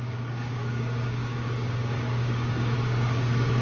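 Steady low hum with faint hiss, slowly growing louder.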